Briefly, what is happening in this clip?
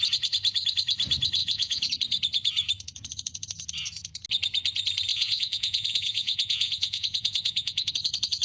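Lovebird singing its long 'ngekek' chatter.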